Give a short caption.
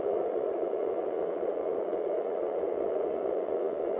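Trangia gas burner heating a pot of water: a steady whooshing, quite loud.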